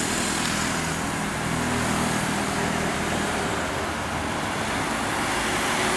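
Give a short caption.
Motor vehicle engine and road noise in two parts.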